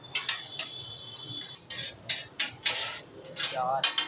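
Metal cooking utensils and dishes clanking and clattering, many sharp strikes in quick succession, with voices in the background.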